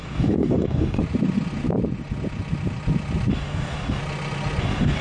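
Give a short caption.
CAT 420F backhoe loader's diesel engine running while the backhoe boom, stick and bucket are moved hydraulically, with irregular louder swells and a few sharp knocks over the steady engine note.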